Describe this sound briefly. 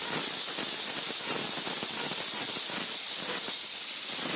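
Electric angle grinder with an abrasive disc grinding the flat of a steel knife blade cut from a brush-cutter blade. It makes a steady hissing grind with a thin high whine running through it.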